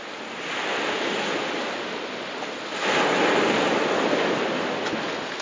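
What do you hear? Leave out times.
Choppy sea waves washing and surging.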